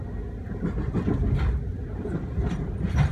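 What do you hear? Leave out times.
Steady low rumble of a moving passenger vehicle heard from inside.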